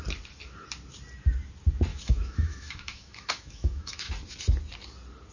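Slip-joint pliers working the nut and terminal top of an old aluminium-can electrolytic capacitor free of its can, giving irregular sharp metallic clicks with a few faint squeaks between them; the loudest click comes about four and a half seconds in.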